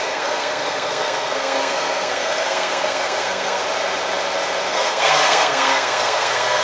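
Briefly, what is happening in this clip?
Taylor 50cc two-stroke engine of a 1/5-scale RC vehicle running steadily on the stand, warming up from a fresh start.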